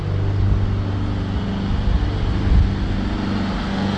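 Street traffic: a steady low vehicle hum, with a louder low rumble that swells and peaks a little past halfway.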